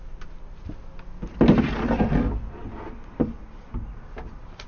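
A camper dinette tabletop being handled and set into place: several light knocks and clunks, with a louder scraping slide about one and a half seconds in.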